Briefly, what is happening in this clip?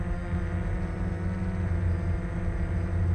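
DJI Phantom quadcopter's four motors and propellers buzzing loudly, heard from a camera mounted on the drone itself, with propeller wash rushing over the microphone.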